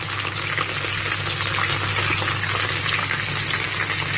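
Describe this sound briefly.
Sliced potatoes frying in a frying pan: a steady crackling sizzle throughout.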